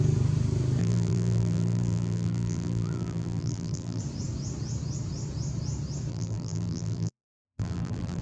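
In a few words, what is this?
engine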